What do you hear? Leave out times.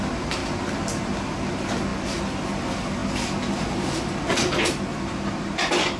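Kitchen sounds: a steady hum and hiss.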